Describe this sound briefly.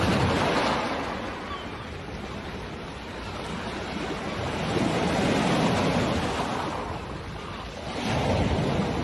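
Sea waves breaking on a pebble beach, the surf swelling and washing back in six surges.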